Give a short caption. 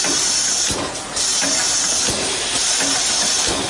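Rotary bottle cap liner inserting machine running.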